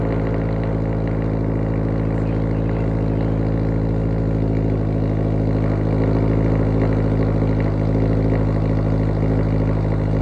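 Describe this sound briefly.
2022+ Subaru WRX's turbocharged 2.4-litre flat-four, fitted with JDMuscle unequal-length headers and a straight-pipe exhaust, running at a steady fast idle just after a cold start.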